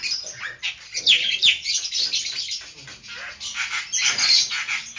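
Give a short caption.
Black-winged starlings calling: a busy run of harsh squawks, chirps and whistles.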